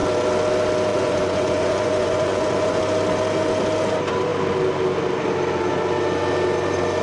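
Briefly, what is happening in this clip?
Daimler Ferret scout car's Rolls-Royce B60 straight-six petrol engine and drivetrain running steadily under way.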